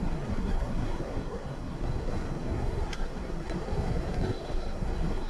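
Steady low drone of a semi truck's diesel engine and road noise, heard inside the sleeper cab while the truck is driving. Two faint clicks come about three seconds in, and short faint high beeps come near the end.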